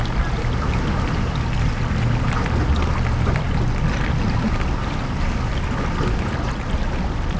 below the frame of lighthouse iron doors